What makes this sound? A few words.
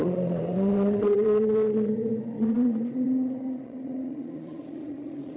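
electric train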